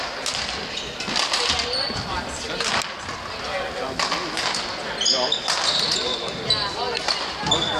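Badminton hall ambience: a series of sharp racket hits and a few high shoe squeaks on the hardwood gym floor, with voices talking.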